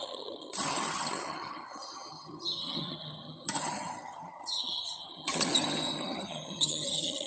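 Badminton rackets striking a shuttlecock back and forth in a rally, a sharp hit about every one to two seconds, with the hardest smacks around five and a half and six and a half seconds in.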